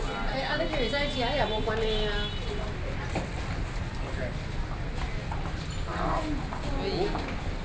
Ministry of Health and Welfare, Taipei - Elevator
in the Elevator, Sony PCM D50 + Soundman OKM II